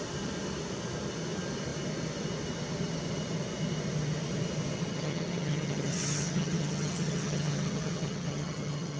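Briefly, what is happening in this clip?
PKP Intercity EP09 electric locomotive and its passenger coaches rolling past along the platform while braking for a station stop.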